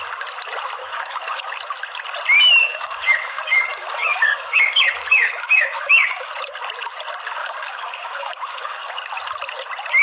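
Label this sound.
leafbird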